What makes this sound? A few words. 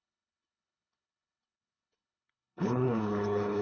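vacuum pump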